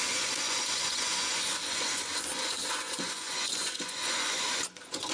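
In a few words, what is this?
shower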